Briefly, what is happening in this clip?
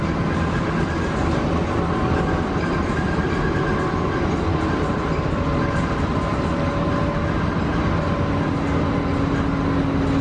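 Cabin ride noise of a 2006 Gillig hybrid bus under way, its Cummins ISB 5.9 L diesel and Allison EP40 hybrid drive running. Droning tones drift slowly up and down with speed over a steady road rumble.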